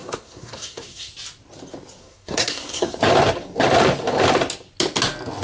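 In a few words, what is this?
sewing machine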